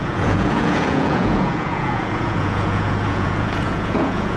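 Nissan YD25DDTi 2.5-litre turbodiesel running steadily, heard close at the tailpipe with the exhaust blowing out. This is an exhaust check: the exhaust spatters a white sheet held at the pipe with black soot specks.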